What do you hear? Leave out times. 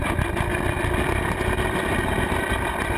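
Kubota tractor's diesel engine running steadily while driving a rotary cutter (bush hog) through grass.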